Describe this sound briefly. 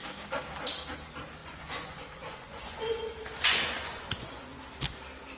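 Dog panting.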